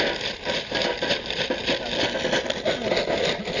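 Charcoal pouring from a paper sack into a small barbecue grill: an uneven, continuous clatter and rattle of lumps.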